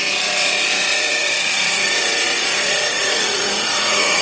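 Carbide cup cutter of a Mate turning tool cutting across the face of spinning ash wood on a running lathe: a steady hiss of the cut as shavings come off in one controlled sweep.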